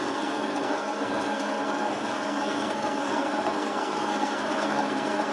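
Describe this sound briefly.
Stick-welding arc with 6011 rod, crackling and buzzing steadily as a bead is run.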